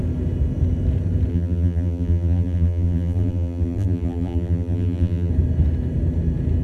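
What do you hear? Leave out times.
Cabin noise of an Embraer ERJ-145 regional jet on its takeoff roll. The steady low rumble comes from its two rear-mounted Rolls-Royce AE 3007 turbofans at takeoff thrust and from the wheels on the runway, with a few faint knocks.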